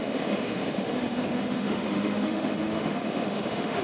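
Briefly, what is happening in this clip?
Ride inside an auto-rickshaw in heavy rain: the engine runs under a steady hiss of rain and tyres on the wet road.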